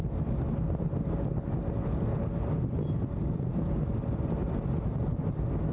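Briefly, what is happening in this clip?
Steady wind and road rumble on the microphone of a maxi-scooter cruising at speed, with the engine's hum running underneath.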